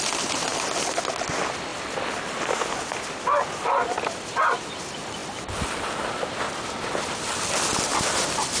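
A dog barks three short times in quick succession, about half a second apart, partway through. Dry grass rustles and swishes around it, loudest near the start and again near the end as someone walks through it.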